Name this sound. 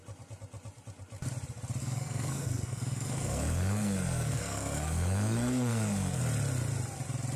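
motorcycle engine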